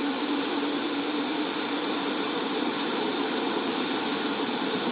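Ninja Foodi pressure cooker hissing steadily as steam vents from its lid valve while it comes up to pressure.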